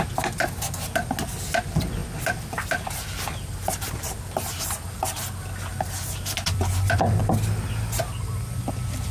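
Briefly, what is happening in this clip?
Large kitchen knives shaving the skin off green papayas: a quick, irregular run of short scraping and slicing strokes. A steady low hum sits underneath.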